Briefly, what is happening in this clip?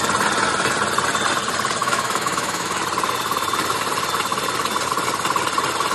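Workshop machinery running steadily, with a faint high whine that comes and goes and two sharp knocks.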